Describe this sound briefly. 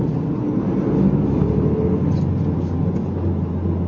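Medium-size route bus under way, heard from inside the cabin: steady diesel engine and road noise, the engine note slowly rising and falling as the bus pulls away and changes speed.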